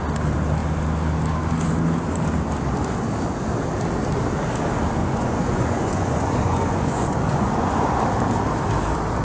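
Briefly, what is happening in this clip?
Street traffic and wind on the microphone: a steady rumble of car engines and tyres on a snowy road.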